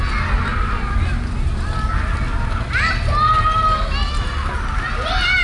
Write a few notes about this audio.
soundmap: cologne/ nrw, atmo trude herr platz, morgens, spielende kinder vom kindergarten zugweg, project: social ambiences/ listen to the people - in & outdoor nearfield recordings